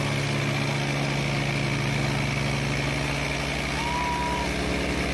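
Diesel tractor engine running steadily under heavy load as it strains to haul a loaded trolley, with an even pulsing beat.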